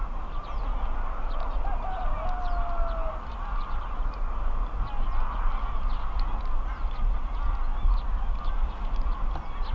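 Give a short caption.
A flock of geese calling: many overlapping honks, steady throughout, over a constant low rumble.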